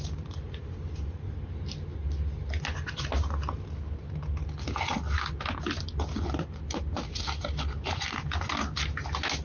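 Folded paper game mat being unfolded by hand: stiff creased paper crackling and rustling, the crackles coming thicker in the second half.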